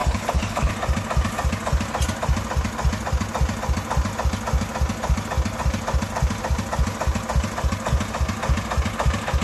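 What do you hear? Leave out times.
Single-cylinder diesel engine of a loaded three-wheeled công nông farm truck idling with a steady, even chugging beat.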